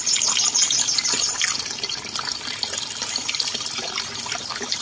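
Dogs eating wet rice from stainless steel bowls: irregular wet chewing, lapping and smacking clicks, with a sharper click about one and a half seconds in.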